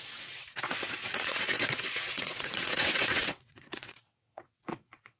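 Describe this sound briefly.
Pantry restocking sounds: glass storage jars with bamboo lids being handled on a stone counter.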